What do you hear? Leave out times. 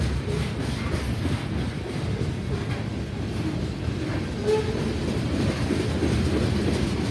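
Covered hopper cars of a freight train rolling past: a steady rumble of steel wheels on the rails with clickety-clack.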